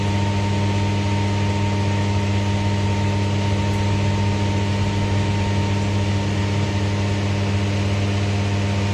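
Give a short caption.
Steady electrical hum with an even hiss above it, inside an enclosed, climate-controlled Ferris wheel cabin.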